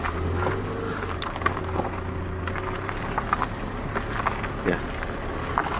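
Car engine running at low speed with a steady low hum, its tyres crunching and crackling over a gravel track.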